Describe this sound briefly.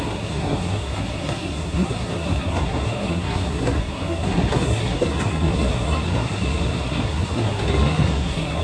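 Seibu 101-series electric train running along the line, heard from inside the front car. It makes a steady rumble with a few sharp clicks from the wheels over the track.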